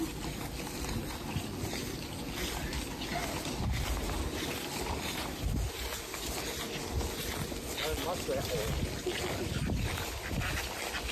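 Ducks quacking faintly, the racket coming from the duck pens, with a few low bumps on the microphone.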